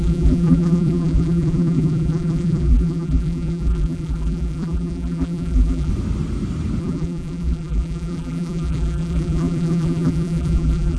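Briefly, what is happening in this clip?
Steady low rumble of engine and airflow noise inside the cabin of a Boeing 737-800 with CFM56-7B turbofans, heard by the window over the wing as the airliner descends to land.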